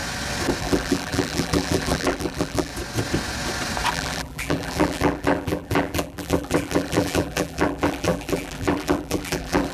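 Kitchen knife slicing shallots on a plastic cutting board: a quick, steady run of knife strokes, about four a second. A steady hiss in the background cuts out about halfway through.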